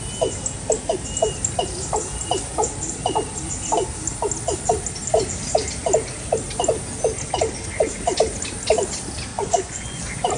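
Watercock calling: a steady series of short, low, falling notes, about two to three a second. A thin, steady high buzz of insects and a few faint higher bird notes run beneath it.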